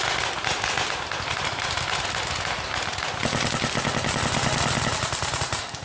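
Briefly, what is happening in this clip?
Paintball markers firing in long, rapid volleys of shots.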